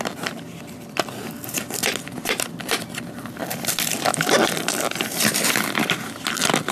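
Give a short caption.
Plastic toy packaging being torn open and crinkled by hand.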